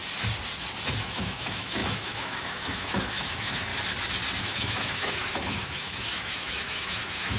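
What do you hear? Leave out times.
Sheet of 100-grit sandpaper rubbed by hand over a plastic wheelie bin in quick, even back-and-forth strokes, scratching the plastic rough to cut its oily coating.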